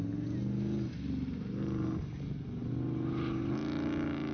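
Car engine running at high revs, its pitch rising and falling in steps.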